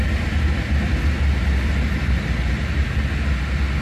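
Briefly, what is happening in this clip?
Steady low rumble of room noise in a large indoor warehouse, an unchanging hum with no distinct events.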